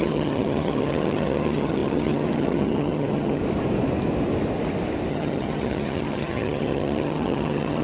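Steady rushing noise of ocean surf, waves breaking and water washing up over the sand.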